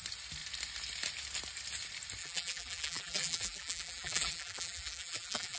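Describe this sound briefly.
Pork belly slices sizzling in a frying pan, with scattered clicks of tongs and scissors against the pan.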